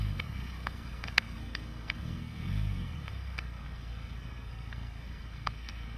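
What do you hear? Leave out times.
Nissan X-Trail's 1.6 dCi four-cylinder diesel engine running at low revs as the SUV crawls along a grassy forest track.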